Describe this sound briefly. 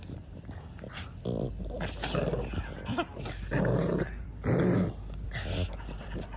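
Two French bulldog puppies play-fighting, growling in short irregular bursts.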